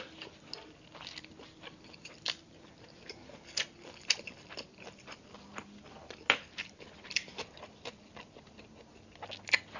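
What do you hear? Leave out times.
Close-miked chewing and biting of grilled meat skewers and rice.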